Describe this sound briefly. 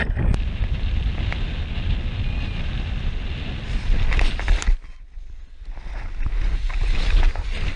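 Strong wind buffeting the microphone of a paraglider pilot's camera while the wing is collapsed and tumbling in rotor turbulence.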